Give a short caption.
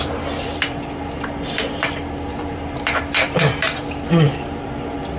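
A spoon clinking and scraping against a plate of curry rice while eating.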